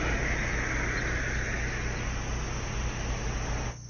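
Outdoor roadside noise: a steady low rumble and hiss, with a brighter rushing sound that fades away over the first two seconds.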